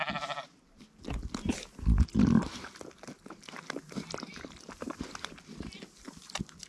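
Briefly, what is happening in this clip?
Ewe licking her newborn lamb clean in the grass, with wet licking and crunching sounds throughout.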